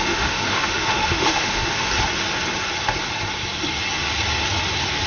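Lamb rib chops sizzling in their fat in a frying pan over a high gas flame as they brown: a steady hiss with a few faint pops.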